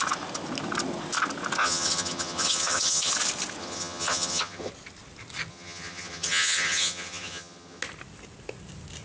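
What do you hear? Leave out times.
Backing paper being peeled off strips of double-sided tape on a paper model.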